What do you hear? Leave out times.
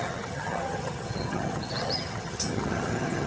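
Animal calls.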